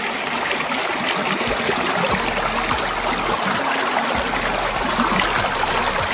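Shallow mountain stream running fast over a stony bed: a steady rushing babble of water.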